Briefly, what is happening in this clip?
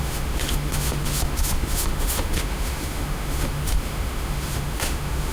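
A deck of divination cards being shuffled by hand: a quiet, irregular run of short card clicks.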